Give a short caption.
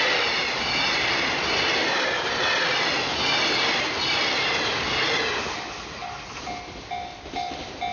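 Japanese level crossing alarm ringing in a steady repeating beat.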